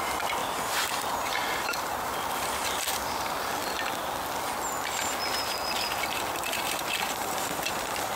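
Thin split kindling sticks clicking and knocking lightly as they are laid one at a time across a small burning wood block, with faint crackling from the fire. Short, high bird calls sound now and then.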